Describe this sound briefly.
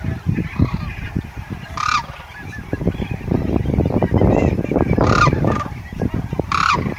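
A flock of geese flying overhead, honking over and over.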